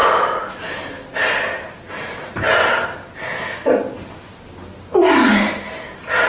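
A woman breathing hard with exertion during dumbbell lunges: quick, forceful breaths about once a second, one of them voiced with a falling pitch about four and a half seconds in.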